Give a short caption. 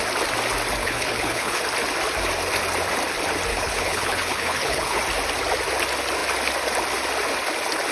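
Shallow rocky stream cascading over boulders, a steady rush and splash of water.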